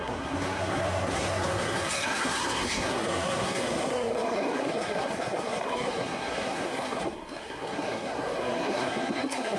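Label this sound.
train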